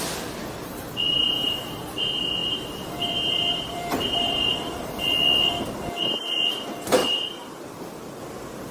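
Metro train's door-closing warning: about seven high beeps, roughly one a second, then the doors shut with a sharp knock about seven seconds in.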